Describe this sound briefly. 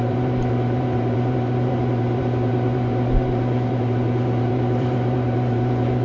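Steady low electrical hum over a faint hiss: the background noise of the recording.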